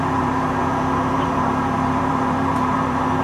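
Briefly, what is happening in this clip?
Steady background hum with a low, even tone and a soft hiss.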